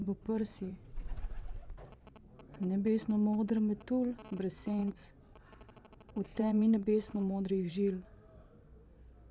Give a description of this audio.
reading poem Pošast ali Metulj? (Mostru o pavea?), Pier Paolo Pasolini